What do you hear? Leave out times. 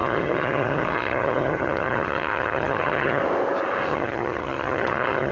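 Hughes 500 helicopter in flight: a steady turbine tone over rotor noise.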